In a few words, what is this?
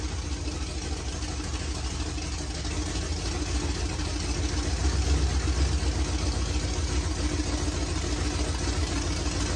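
truck engine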